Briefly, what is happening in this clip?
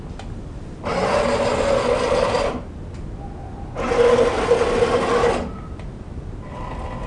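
Battery-operated 1970s Rico Pegaso toy truck.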